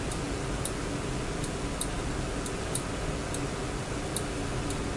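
Computer mouse clicking, about ten faint sharp clicks at irregular intervals as a map view is panned and zoomed, over a steady low background hum.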